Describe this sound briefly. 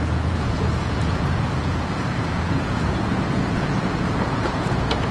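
Steady low rumble of road traffic.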